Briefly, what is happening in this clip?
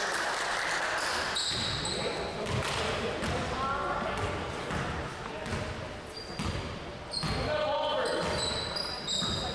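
Pickup basketball game in a gymnasium: the ball bouncing on the hardwood floor with many short knocks, and players calling out to each other, all echoing in the large hall.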